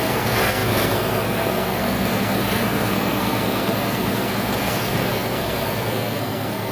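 Mercedes-Benz Citaro C2 city bus running, a steady low engine hum with some rattling.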